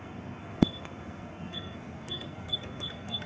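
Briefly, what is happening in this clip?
Keys on a Furuno ECDIS keyboard pressed one at a time as a name is typed, each press giving a short high beep with a click, about nine in all at an uneven pace.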